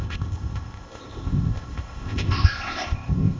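Wind rumbling on the camcorder microphone outdoors. A short, high-pitched call with a bleat-like sound comes about two and a half seconds in.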